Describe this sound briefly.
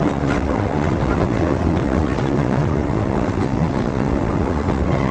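Steady running noise of a Chikuhi Line train heard from on board the passenger car: a constant rumble of wheels on rails at speed, with no breaks or changes.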